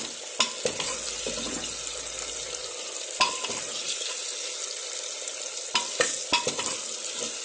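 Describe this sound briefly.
Onions, green chillies and tomatoes sizzling steadily in hot oil in an aluminium pressure cooker, stirred with a steel ladle that clinks against the pot a few times.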